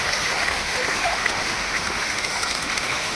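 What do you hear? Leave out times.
Small snowmelt mountain stream running over rocks: a steady rush of water.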